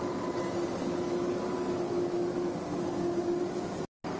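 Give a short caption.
Tractor and forage wagon running steadily, with an engine whine over the noise: a JCB Fastrac 4220 pulling a Krone ZX forage wagon.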